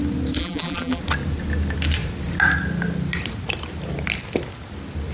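Small plastic bottle handled, opened and upturned: a series of light clicks and taps, the loudest a sharp plastic click a little before the middle, over a low steady hum.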